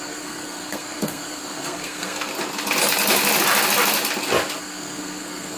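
Sewing machine running a short burst of stitching, about two seconds long, near the middle, stopping with a click. A few light clicks come before it.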